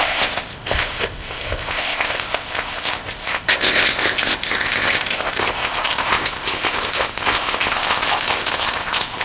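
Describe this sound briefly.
Orange plastic poly mailer bag crinkling and rustling as hands pull at it and scissors cut it open, with many sharp little crackles.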